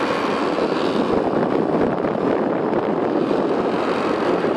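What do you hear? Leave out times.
Motorbike engine running steadily as it carries the rider up a mountain road, under a constant rush of riding wind on the microphone.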